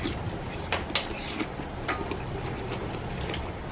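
Someone chewing a crisp Fuji apple slice with the mouth close to the microphone: faint, irregular crunches and small mouth clicks.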